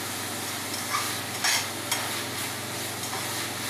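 Chopped onion with garlic and ginger paste sizzling in hot oil in a stainless steel pan, being stir-fried with a spatula. A few sharper scrapes of the spatula against the pan come between about one and two seconds in.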